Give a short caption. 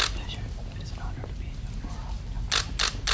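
Camera shutter clicks.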